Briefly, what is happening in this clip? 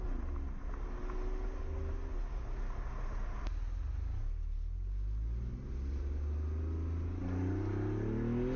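BMW i8's turbocharged 1.5-litre three-cylinder engine through an aftermarket exhaust, heard from inside the cabin, accelerating hard several times: the revs climb and drop back at each upshift, with steadier cruising between pulls.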